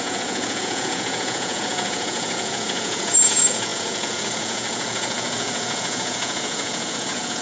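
Engine of an automated side-loading garbage truck running as the truck drives slowly past along the street, with a short sharp sound about three seconds in.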